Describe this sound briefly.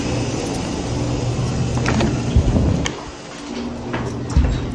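A steady low hum indoors.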